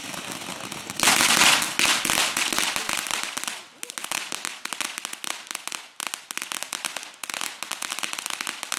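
Ground fountain firework hissing as it sprays sparks, then from about a second in breaking into dense, rapid crackling. The crackling is loudest for the next few seconds, then comes in quicker clusters of pops to the end.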